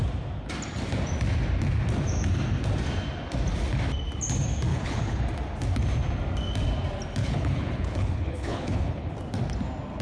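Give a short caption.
A size-5 basketball being dribbled on a wooden gym floor: a run of repeated bounces all through, with short high squeaks now and then from shoes on the floor.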